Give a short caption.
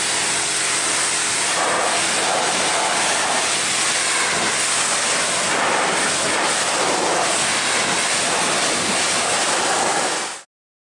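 High-pressure water jet from a pressure washer lance hissing and splashing against a car's front bumper, with a steady motor hum underneath.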